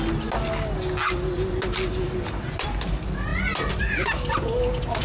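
A large chopping knife striking the husk of a young green coconut as it is trimmed: an uneven run of sharp chops, about one to two a second.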